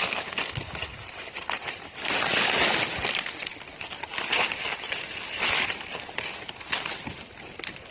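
Dry leaf litter rustling and crackling in irregular bursts, louder at the start, about two and a half seconds in and about five and a half seconds in.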